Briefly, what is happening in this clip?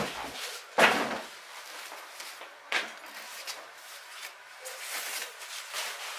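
Plastic wrapping and cardboard packaging being handled: repeated rustling, crinkling and scraping as the packed welder is pulled from its box.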